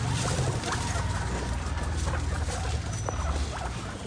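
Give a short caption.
Skinny pigs (hairless guinea pigs) giving several short squeaks as they move through straw and fresh-cut grass, with the rustle of the bedding and grass.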